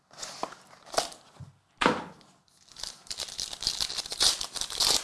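A few short rustles, then from about three seconds in the continuous tearing and crinkling of a trading-card pack's plastic wrapper being pulled open by hand.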